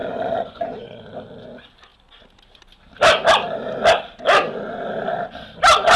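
Šarplaninac puppies growling at first, then a few loud, sharp barks from about three and a half seconds in and a quick run of barks near the end.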